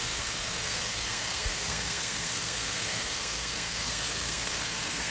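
Thin-cut ribeye frying on a hot Blackstone griddle, a steady, even sizzle.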